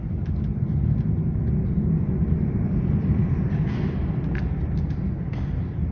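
Steady low rumble of room noise in a large church, swelling slightly in the middle, with a few faint scattered clicks and soft footsteps as a robed person walks across the chancel.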